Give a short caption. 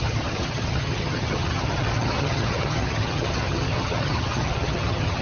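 Steady rain falling on garden plants and pavement, an even hiss with a low rumble underneath.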